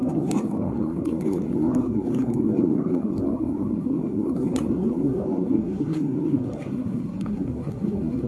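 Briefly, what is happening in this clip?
Two cats chewing and crunching food from bowls, heard as scattered sharp clicks, over a steady low rumble that is louder than the chewing.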